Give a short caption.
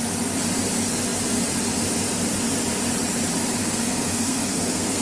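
Steady workshop background noise: an even hiss, strongest in the high range, over a low steady hum, with no distinct events.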